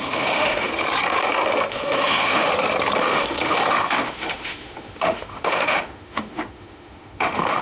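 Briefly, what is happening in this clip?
Plastic toy truck pulled on a rope over rough concrete.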